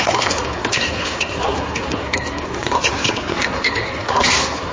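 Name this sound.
tennis match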